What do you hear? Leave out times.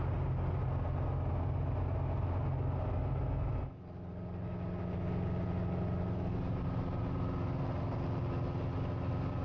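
Cabri G2 helicopter heard from inside the cockpit: its Lycoming piston engine and rotors run in a loud, steady drone with several even tones.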